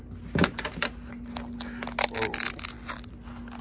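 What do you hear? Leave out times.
A carbon-fibre-look Faraday key-fob pouch being handled: a few clicks and rustles.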